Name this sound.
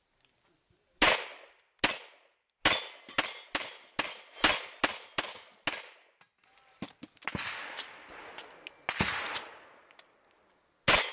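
handgun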